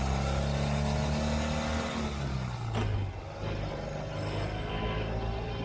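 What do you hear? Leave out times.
Ural sidecar motorcycle's air-cooled flat-twin engine pulling away and accelerating, its revs climbing.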